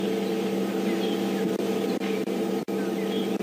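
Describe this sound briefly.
A steady low hum made of several held tones, with faint, scattered high bird chirps over it.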